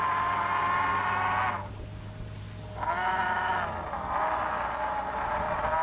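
Hydraulic crab pot hauler whining as it hauls a pot line up through the davit block. The whine cuts out about one and a half seconds in, comes back over a second later with a rising pitch, and wavers as the hauling speed changes.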